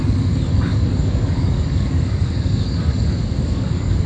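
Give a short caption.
Dusk insect chorus, crickets keeping up a steady high trill, over a low background rumble.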